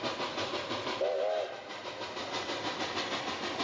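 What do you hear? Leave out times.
Narrow-gauge steam locomotive hauling a passenger train.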